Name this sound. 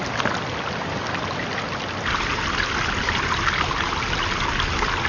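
creek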